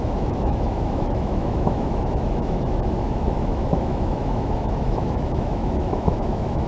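A steady, muffled low rumble of outdoor noise on the camera microphone, with a few faint clicks.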